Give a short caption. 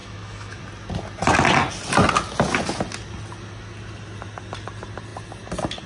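Handling noise.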